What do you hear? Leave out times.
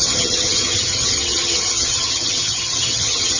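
Xlaserlab X1 handheld laser welder fusing saw-blade steel, using argon-CO2 shielding gas.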